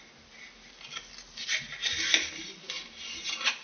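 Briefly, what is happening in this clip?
Double-sided tape being pulled and pressed by hand onto a flattened cardboard toilet-paper tube: crackly rustling of tape and cardboard with many sharp little clicks.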